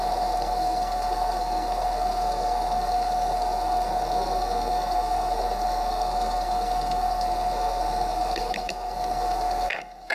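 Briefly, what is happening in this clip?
Radio-controlled car heard from a camera mounted on its own chassis: a steady hum with a high tone while it sits still.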